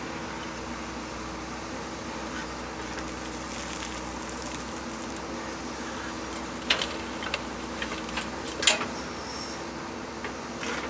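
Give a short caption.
JCB 3DX backhoe loader's diesel engine running steadily while the backhoe works.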